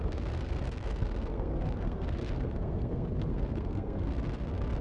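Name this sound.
wind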